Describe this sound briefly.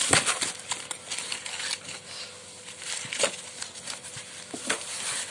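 A cat batting and biting a crumpled paper ball inside a cardboard box: irregular paper crinkling and rustling against the cardboard, with scattered knocks.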